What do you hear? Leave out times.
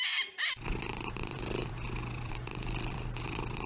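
A husky puppy gives a quick run of about six short, high yelps.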